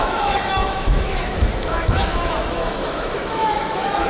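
Three dull thuds on a judo mat, about half a second apart, over shouting voices in a large hall.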